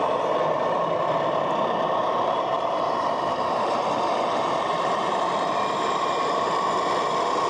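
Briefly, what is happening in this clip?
Remote-controlled scale trucks running, with steady truck-engine sound throughout.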